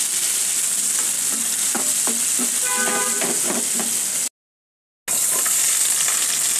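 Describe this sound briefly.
Prawns sizzling as they fry in oil in a pan, with a metal spatula stirring and scraping against the pan.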